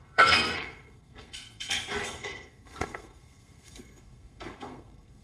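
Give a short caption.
Paper shopping bag rustling and crinkling in short irregular bursts as a kitten moves about inside it.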